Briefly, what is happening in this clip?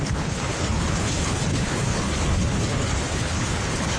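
Heavy rain of a sudden summer thunderstorm pouring down steadily.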